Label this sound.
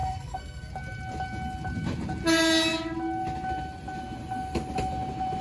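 level crossing alarm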